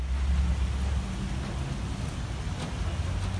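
Road traffic passing on a wet road: a steady low rumble of car and lorry engines with the hiss of tyres on wet asphalt.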